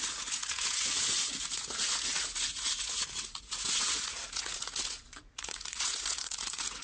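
Small clear plastic zip-lock bags of resin diamond-painting drills crinkling as they are handled and sorted, with a brief pause about five and a half seconds in.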